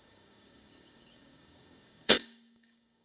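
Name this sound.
rifle shot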